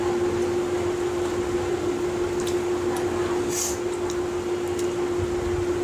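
Steady electrical machine hum of a fan-type appliance running, with a few faint clicks and one short hiss about three and a half seconds in.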